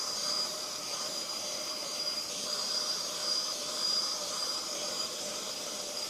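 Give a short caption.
Bissell SpotClean Pro carpet extractor's vacuum motor running steadily with a high whine, its hand tool drawn over a wet car floor mat on a dry pass, suction only with no spray, to pull out the leftover water.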